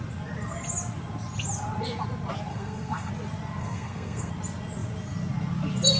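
Outdoor forest background: scattered short, high bird chirps over a steady low rumble, with one louder, sharper call about five and a half seconds in.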